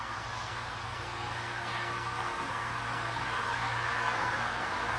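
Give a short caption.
Steady background noise.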